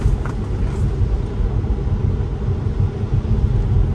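Steady road rumble heard inside a moving Tesla's cabin: the tyres running on a wet road, with no engine note from the electric drive.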